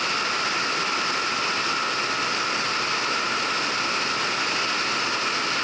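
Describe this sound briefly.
Kymco Agility City 125 scooter's single-cylinder four-stroke engine running steadily at a cruise of about 70 to 80 km/h, with heavy wind rush on the action camera's microphone over a steady whine.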